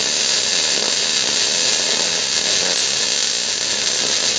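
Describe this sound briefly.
MIG welder arc crackling and sizzling steadily as a bead is laid on a wagon axle.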